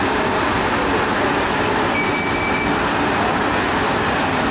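Steady rushing background noise at an even level, with a short high tone lasting just under a second about two seconds in.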